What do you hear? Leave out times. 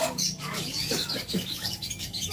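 A group of caged olive-backed sunbirds (sogon) giving thin, high chirps and twitters back and forth, mixed with quick clicks and wing flutters as they hop around their cages. A faint low hum runs underneath.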